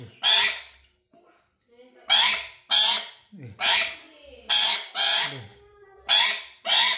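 Black-capped lory screeching harshly while held by hand in a bucket of water: about ten short, loud screeches, three in quick succession, then a pause of about a second, then seven more.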